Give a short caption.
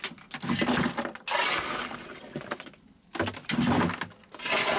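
Fire-cracked rock chips and stone rubble clattering and clinking as they are scooped up by hand and tossed into a plastic container.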